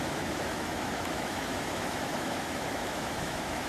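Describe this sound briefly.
Steady rushing of flowing river water, an even, unbroken noise.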